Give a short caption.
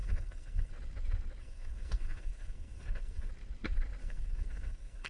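Mountain bike riding fast down a dirt singletrack: steady low rumble of tyres and jolting, with scattered rattles and knocks over stones and roots.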